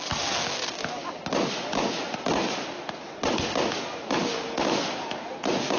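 Fireworks firing in quick succession from the ground: a string of sharp bangs, roughly one or two a second, as shells launch and burst overhead.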